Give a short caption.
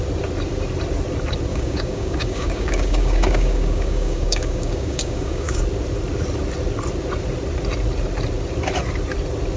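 A person eating French fries close to the microphone: chewing and biting, with scattered small clicks and crackles over a steady low hum.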